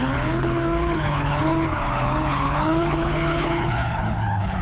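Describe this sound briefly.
BMW E46 325i's straight-six engine revving hard through a drift, its pitch rising and falling continually, with tyres squealing.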